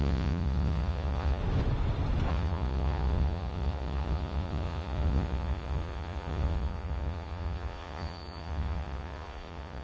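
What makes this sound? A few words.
car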